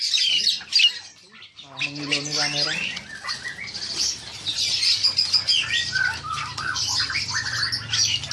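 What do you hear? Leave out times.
Black-collared starling (Jalak Hongkong) calling continuously, a dense chatter of harsh squawks and squeaky notes.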